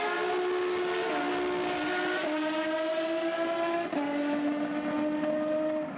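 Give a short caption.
Several single-seater racing car engines at high revs, overlapping. Their pitch climbs and drops back in steps as they change up through the gears.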